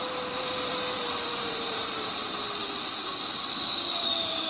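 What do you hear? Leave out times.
Dynamax electric ducted fan driven by a TP-5870 530kv brushless motor, running at about 30,000 rpm and 8 kW: a steady, loud, high whine over a rush of air.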